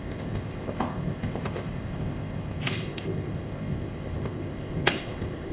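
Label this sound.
knife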